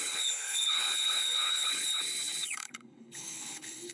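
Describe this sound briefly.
Compact trim router running at full speed as a piece of wood is fed past the bit.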